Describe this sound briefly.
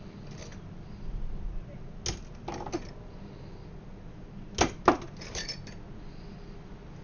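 Metal hand tools clinking against each other: ratcheting box-end wrenches picked up and set down on a pile of wrenches, pliers and screwdrivers.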